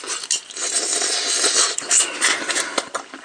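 Close-up eating sounds of a person sipping broth and chewing pufferfish from clear pufferfish soup, with a few sharp clicks in the second half.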